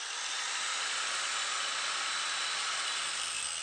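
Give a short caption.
Angle grinder with a cutoff wheel cutting relief cuts into 3/4-inch square steel tubing.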